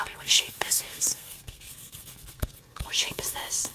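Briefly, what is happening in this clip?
A woman whispering softly and close to the microphone, with short pauses between phrases.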